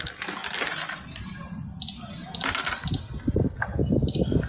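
Small plastic toy grocery items being handled and knocking against a small plastic shopping basket: a few sharp clicks and light rattles, with softer knocks and rustling near the end.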